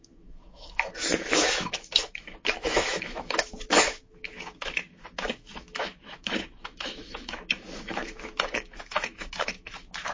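Close-miked chewing and wet mouth sounds from eating a mouthful of noodles mixed with king crab innards: a dense run of quick smacks that starts about a second in.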